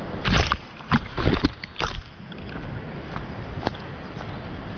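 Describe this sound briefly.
Steady rushing of a stream running over rocks.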